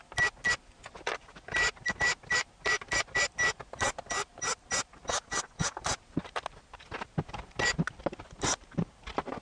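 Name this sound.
screwdriver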